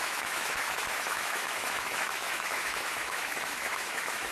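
Audience applauding, a dense steady clapping that keeps up without a break.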